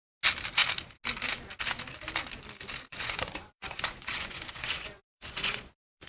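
Plastic bag crinkling and Lego pieces shifting as hands dig through them, in irregular bursts starting about half a second in.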